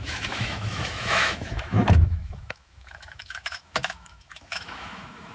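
Car keys jangling and rattling with handling clicks, and one heavy thump about two seconds in, followed by a few scattered light clicks as the key is readied for the ignition.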